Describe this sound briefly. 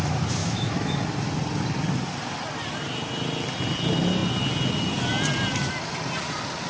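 Busy road traffic: motorcycle and truck engines running and passing close by, with vehicle horns tooting a few times.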